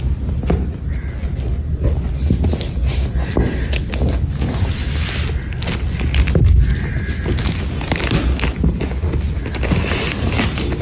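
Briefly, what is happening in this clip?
A plastic courier mailer being cut and torn open, with crinkling plastic and scattered sharp snips, clicks and handling knocks.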